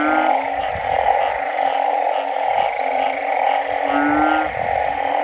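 Frogs calling after rain: a dense, steady chorus with a regular higher pulsing about twice a second. Over it, a nearby burrowing frog gives short, low calls, one at the start and another about four seconds in.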